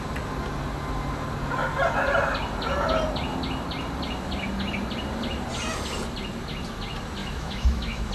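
A chicken clucks about two seconds in. Then an even series of short, high chirps, about four a second, runs until near the end, with a single soft thump just before it stops.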